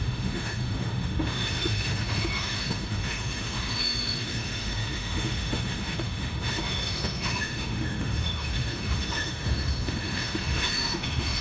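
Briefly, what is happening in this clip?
Freight train of tank cars rolling steadily past: a constant rumble of wheels on rail with a steady, high-pitched squeal of the wheels on the rails laid over it.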